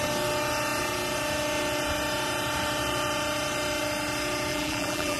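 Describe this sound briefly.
TCM vertical hydraulic clothes baler's hydraulic pump and electric motor running with a steady mechanical hum.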